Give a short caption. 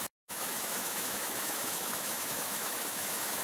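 Small stream rushing and splashing over rocks in a shallow cascade, a steady sound of white water.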